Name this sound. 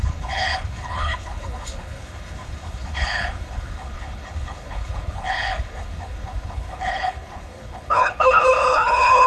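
chicken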